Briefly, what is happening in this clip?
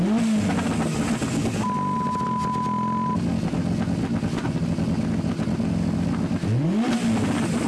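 Tuned Renault 5 Turbo 2's turbocharged four-cylinder free-revving at a standstill.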